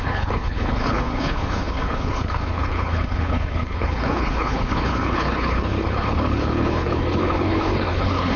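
Macbor Montana XR1 125cc trail bike's single-cylinder four-stroke engine running steadily as it is ridden off-road.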